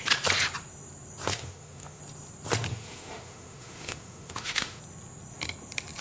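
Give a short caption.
Fillet knife cutting through a large mutton snapper along the backbone, crunching through the pin bones in a series of irregular short crunches and crackles.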